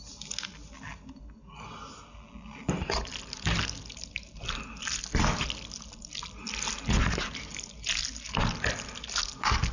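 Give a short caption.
Wooden chopsticks mixing noodles into thick black-bean sauce in a plastic delivery bowl.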